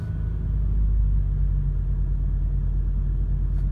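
1989 Ford Probe GT's turbocharged 2.2-litre four-cylinder engine idling steadily just after starting, at a fast idle of about 1,500 rpm.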